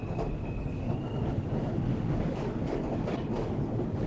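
Subway train running along the track: a steady rumble with the clickety-clack of wheels over rail joints and a faint high whine.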